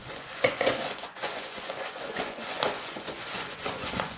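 A thump right at the start, then scattered rustling, crinkling and clicking as a plastic mailer package is handled and opened.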